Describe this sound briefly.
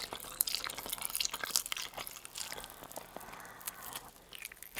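Close-miked eating of a giant fried cheese ball: biting into the bread shell and chewing, with many crackly, crunchy clicks and wet mouth sounds from the stretchy cheese.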